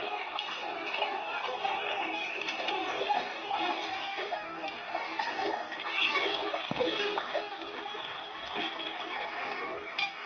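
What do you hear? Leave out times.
Water running steadily from a tap into a filled tub, with a few brief low knocks.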